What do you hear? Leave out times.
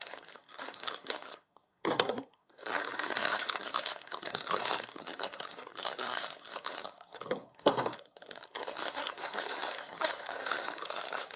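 Clear plastic bag of ice crinkling and rustling as it is handled and opened, with a few sharper cracks and knocks along the way.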